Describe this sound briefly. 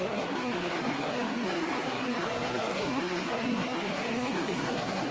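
Boeing 737-800's CFM56-7B turbofan engines running at low taxi thrust as the airliner taxis and turns on the runway: a steady jet noise with a few held tones.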